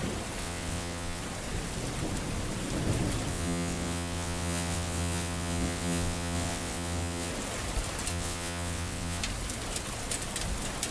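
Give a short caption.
Heavy rain falling steadily, with a fine patter on top and soft low swells underneath.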